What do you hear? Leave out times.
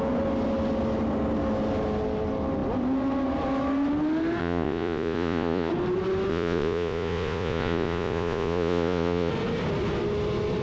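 BMW engine running at high revs and accelerating through the gears.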